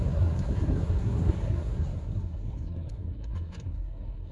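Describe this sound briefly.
Car driving on a wet highway, heard from inside the cabin: a dense rumble of road and tyre noise with the hiss of water spray.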